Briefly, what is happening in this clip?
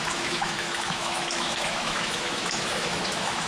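Water dripping: scattered small drips and ticks over a steady hiss, with a faint steady hum underneath.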